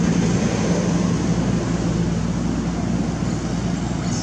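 Steady outdoor background noise with a low, steady hum, and a brief high-pitched sound about four seconds in.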